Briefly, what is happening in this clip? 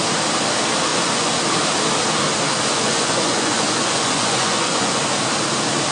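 Siklawa waterfall, a tall mountain cascade, pouring down a rock face with a steady, even rush of water.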